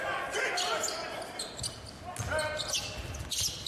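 Live court sound from a basketball game in a large hall: a ball bouncing, faint voices of players and coaches, and a few sharp knocks near the end.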